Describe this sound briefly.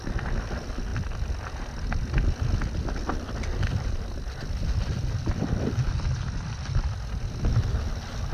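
Mountain bike descending dirt singletrack: tyres rolling over the trail with frequent knocks and rattles from the bike over bumps and roots, under a steady rumble of wind noise on the microphone.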